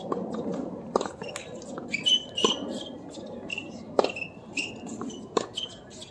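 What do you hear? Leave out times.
Tennis balls struck by racquets during a doubles rally.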